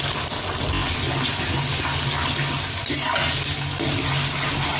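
Beaten eggs sizzling in hot oil in a steel kadai while a metal spoon stirs and scrapes them, with a few sharp clinks of the spoon against the pan about three and four seconds in and again at the end.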